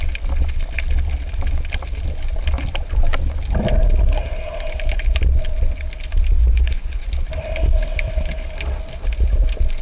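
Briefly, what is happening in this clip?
Underwater ambience.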